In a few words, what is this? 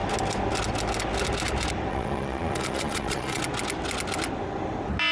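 typewriter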